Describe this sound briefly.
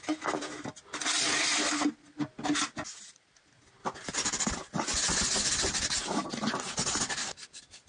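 Aluminium drink cans handled on a wooden tabletop.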